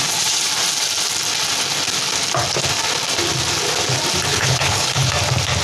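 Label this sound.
deep frying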